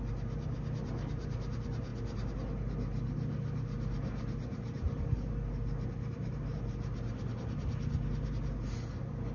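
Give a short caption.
Wax crayon rubbing back and forth on paper while colouring in, faint, over a steady low hum.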